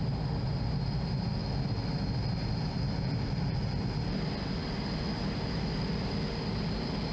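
Steady cabin noise inside a NATO E-3A AWACS aircraft: a deep, even drone with a thin, high, steady whine above it.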